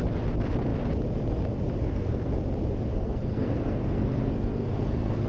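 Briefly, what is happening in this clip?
Wind rushing over the microphone, with a Harley-Davidson Sportster's V-twin engine running steadily beneath it at cruising speed.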